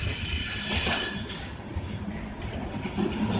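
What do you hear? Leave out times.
Open-top hopper cars of a Norfolk Southern freight train rolling past close by.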